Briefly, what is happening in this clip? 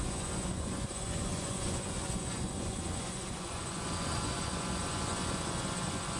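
Quadcopter's electric motors and propellers whining, heard close from on board, with the pitch rising and falling as the throttle changes, over a rush of wind and prop wash.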